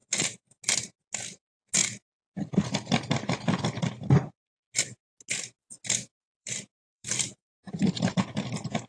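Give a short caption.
Hand-twisted metal spice grinder being turned in short twists, each a crunchy, rasping grind.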